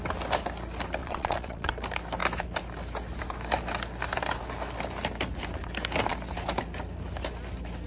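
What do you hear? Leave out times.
Brown kraft-paper bouquet wrapping crinkling and rustling as hands unfold it: a run of sharp crackles that comes and goes.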